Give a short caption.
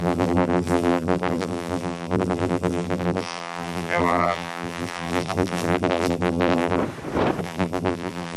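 Wind buffeting the microphone outdoors, with indistinct voices underneath.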